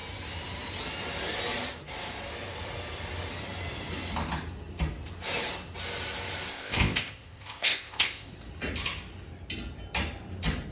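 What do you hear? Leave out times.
Cordless drill driving screws up through a steel ceiling strut into the rafters, its motor running in spells.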